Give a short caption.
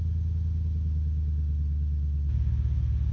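2013 Mustang GT's 5.0 V8 cold-starting through Ford Racing Touring axle-back mufflers by Borla with a Borla X-pipe.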